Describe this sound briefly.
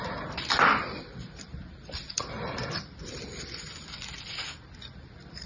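Kinetic sand crumbling and crunching as a hand breaks up moulded sand.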